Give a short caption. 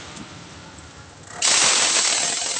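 Pneumatic impact wrench running on a truck wheel's lug nuts in long loud bursts.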